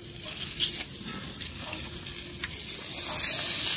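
A cricket chirping in a steady string of short high pulses, about five a second. Soft scraping and a few light taps from a stick being worked in the coals of a clay stove grow louder near the end.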